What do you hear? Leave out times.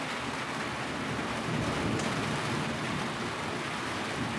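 Steady rain drumming on a corrugated roof and running off its eaves.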